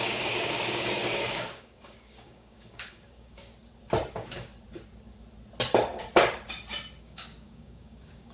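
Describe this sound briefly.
Electric mini food chopper running steadily under a pressing hand, blending a cheese, flour and egg dough.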